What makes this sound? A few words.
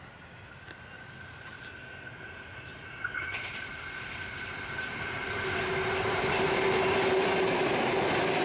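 freight train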